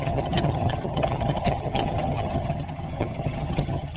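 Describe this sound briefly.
Bicycle riding along a dirt trail strewn with dry leaves: tyres rolling and crunching over the leaves, with scattered small clicks and rattles and a steady low rumble.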